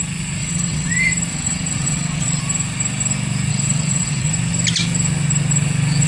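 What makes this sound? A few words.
starling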